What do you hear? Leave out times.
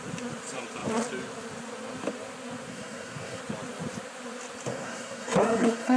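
Honeybees swarming in the air around opened hives, buzzing steadily.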